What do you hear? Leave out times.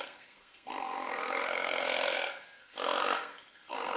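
A deer grunt tube call blown as a buck roar: a series of four long, drawn-out, low grunts, the third one short. It imitates a bigger, dominant buck and is used during the rut to draw in a buck.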